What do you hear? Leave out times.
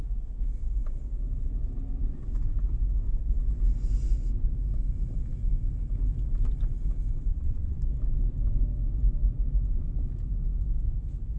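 Steady low rumble of a car driving along a street, heard from inside the cabin, with a few faint clicks.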